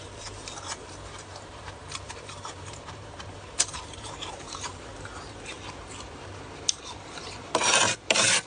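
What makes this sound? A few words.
frost scraping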